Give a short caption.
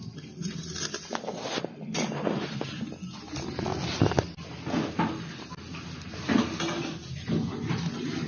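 Catfish sizzling over a charcoal fire on a wire grill: an uneven hiss with scattered crackles and clicks.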